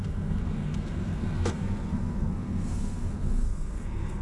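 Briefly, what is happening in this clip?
Steady low rumble of a car's engine and tyres heard from inside the cabin while driving in town traffic.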